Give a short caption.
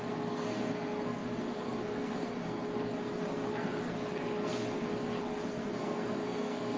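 Steady machine hum with one constant tone from the hydraulic loading rig's power unit, running while the concrete beam is held under load.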